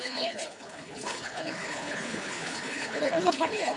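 Background chatter: several people talking at once at a moderate distance, with no other distinct sound.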